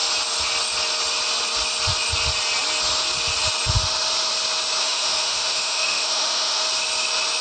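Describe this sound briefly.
Electric angle grinder with a cut-off disc running at full speed, cutting a short steel pipe with a steady whine and a hissing grind.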